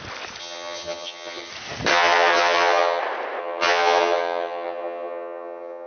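Footsteps brushing through heather and low scrub, then two loud shotgun shots about a second and a half apart, each ringing out and dying away slowly.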